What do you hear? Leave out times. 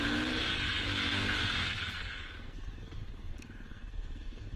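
Dirt bike engine running under way on a trail, the revs rising and easing as the rider works the throttle.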